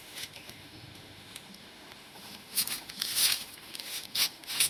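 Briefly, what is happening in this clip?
Puppies suckling at their mother dog's teats.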